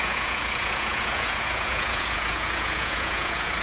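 A steady rushing noise with a low rumble underneath, beginning to fade near the end.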